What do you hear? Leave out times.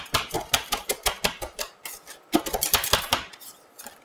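Two metal spatulas rapidly chopping and scraping a milk and chocolate-biscuit mixture on a steel cold plate, the mixing stage of rolled ice cream.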